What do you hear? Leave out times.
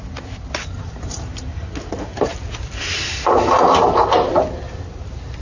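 Hand tools clanking and scraping on the brass drain fitting under a truck's diesel tank.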